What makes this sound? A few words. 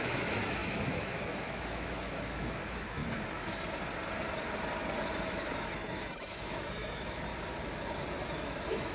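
traffic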